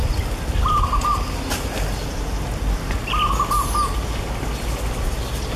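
A bird calling in the background: two short runs of quick hooting notes, about two and a half seconds apart, over a steady low rumble.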